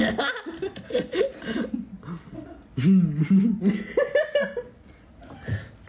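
People laughing and chuckling, mixed with a few indistinct spoken words.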